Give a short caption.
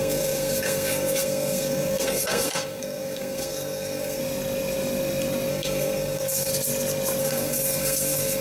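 Starch-dusted hands rubbing, rolling a soft ball of sweet adzuki bean paste (anko) between the palms.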